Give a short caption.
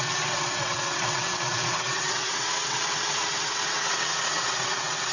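Craftsman 12-amp corded electric chainsaw running flat out with its chain cutting through the wood of a tree stump: a steady motor whine over a constant hiss.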